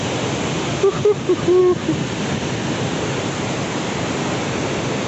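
The Tons river in spate rushing through rapids over boulders, a steady roar of white water close below. A few brief, louder sounds, partly voice-like, break in between a half and one and a half seconds in.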